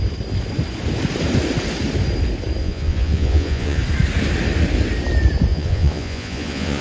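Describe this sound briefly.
Wind buffeting the microphone in gusts, a heavy low rumble.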